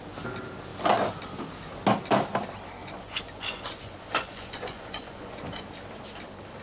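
Glasses and bottles handled on a metal drinks tray: two sharp knocks about two seconds in, then a run of lighter clinks and taps.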